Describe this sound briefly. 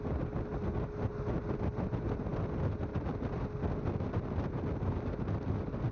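Speedboat running at speed: a steady, loud mix of engine noise and rushing water and wind.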